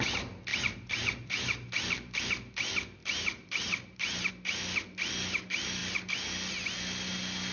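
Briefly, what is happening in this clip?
Power drill boring into a brass euro-profile lock cylinder along its pin line.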